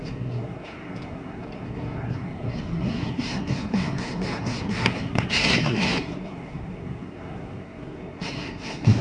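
A scoring tool scraping along cardstock to score fold lines: faint scratching strokes, with one louder scrape about five to six seconds in.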